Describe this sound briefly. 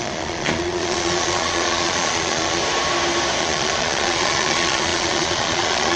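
Steady workshop background noise: a constant hum under an even rushing wash.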